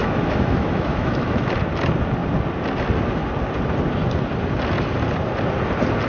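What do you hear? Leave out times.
Steady wind rumble on the microphone of a moving vehicle, with no clear engine tone standing out.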